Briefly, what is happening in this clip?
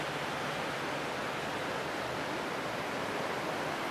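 Steady rushing of a rocky mountain river running over rapids below.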